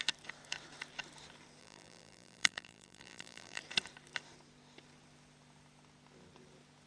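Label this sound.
knocks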